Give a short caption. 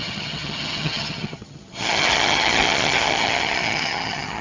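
Slow, audible breathing close to the microphone.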